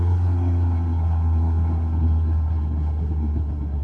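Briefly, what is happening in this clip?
Komatsu crawler bulldozer's diesel engine running steadily while pushing soil.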